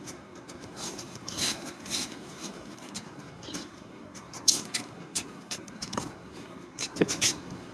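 Walking on a leaf-strewn sidewalk: irregular soft scuffs and crackles of footsteps and clothing rustle, one or two a second.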